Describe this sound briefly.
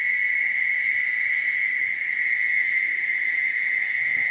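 A relaxed dog having its head massaged lets out a few soft, low groans.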